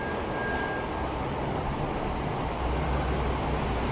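Steady background rumble and hiss, with a faint thin high tone during the first second and a low hum that swells slightly near the end.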